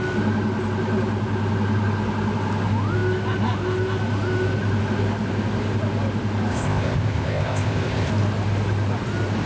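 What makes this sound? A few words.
siren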